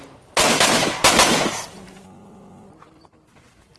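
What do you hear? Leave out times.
Handgun shots fired in rapid strings.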